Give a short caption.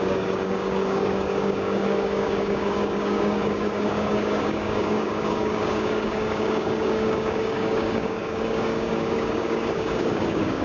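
Mazda MX-5 race car engine heard from inside the cockpit, pulling hard with the revs climbing slowly.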